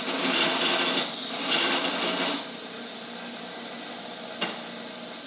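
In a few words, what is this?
belt grinder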